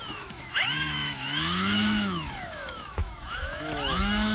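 RC model plane's motor and propeller run up during a pre-flight check: throttled up twice, each time a rising whine that holds for about a second and then falls away, with a steady high tone above it while it runs.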